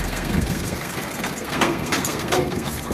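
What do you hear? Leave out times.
Land Rover Defender's engine running at low revs as it crawls over rocky ground, with scattered short knocks.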